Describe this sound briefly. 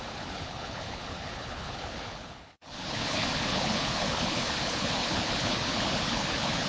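Steady rush of water from a creek and a partly frozen waterfall.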